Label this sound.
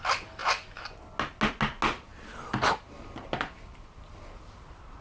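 deburring tool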